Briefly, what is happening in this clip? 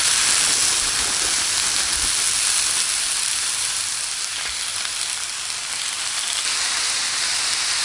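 Thin-sliced pork belly sizzling in a hot pan, a steady frying hiss that is loudest just after it starts, with a few light clicks of metal tongs turning the meat.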